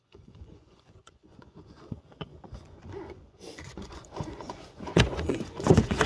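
Rustling, scraping and knocking as a bull elk carcass is heaved onto an ATV rack, with close clothing and body contact against the machine. Faint at first, it grows about three and a half seconds in into loud, dense rustling with many knocks, loudest near the end.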